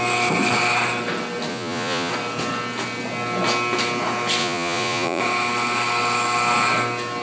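Electric hair clippers running with a steady buzz while shaving a head, with a brighter hiss for most of the stretch and a few faint clicks.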